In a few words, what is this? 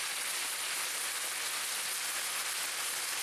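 frying meat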